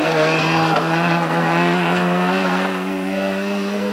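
Zastava Yugo rally car's engine held at high revs, its pitch rising slowly as the car accelerates away out of a corner.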